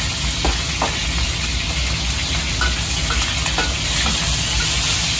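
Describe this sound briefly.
Meat sizzling in a carbon-steel wok as it is stir-fried with a metal ladle, which knocks sharply against the wok a few times. A steady low rumble runs underneath.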